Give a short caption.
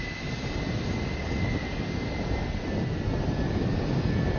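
F-4EJ Kai Phantom II jets with their J79 turbojets idling on the ground: a steady roar under a constant high whine.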